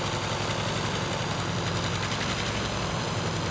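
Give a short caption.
Mitsubishi A6M5 Zero's Nakajima Sakae 14-cylinder radial engine running steadily on the ground with the propeller turning.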